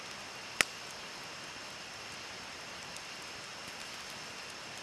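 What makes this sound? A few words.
campfire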